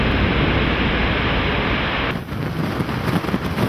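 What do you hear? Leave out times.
Violent tornado winds rushing and buffeting the microphone, with a deep low rumble.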